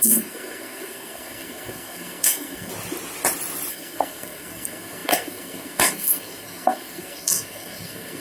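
A spoon clicking against a plate and the rim of an aluminium pan as ground masala paste is scraped off the plate into the pan: about ten sharp clicks at irregular intervals, stopping about three-quarters of the way through.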